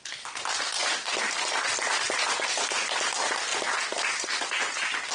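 Audience applauding, starting about a third of a second in and dying away near the end.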